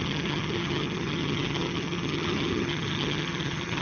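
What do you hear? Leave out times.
Helicopter idling on the ground with its rotor turning.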